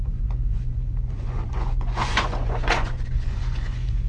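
Steady low electrical hum in a small room. A little past the middle come a few brief rustles, from paper being handled.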